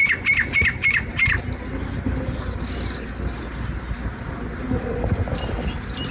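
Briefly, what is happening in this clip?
Grey francolin calling.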